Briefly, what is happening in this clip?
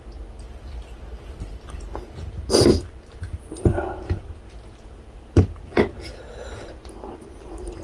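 A metal spoon and chopsticks clicking and scraping against dishes while a person eats, with quiet chewing between.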